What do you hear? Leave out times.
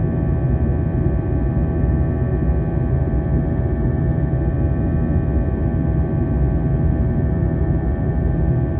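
Airliner's turbofan jet engines during the climb after takeoff, heard inside the cabin: a steady low rumble with several steady whining tones above it.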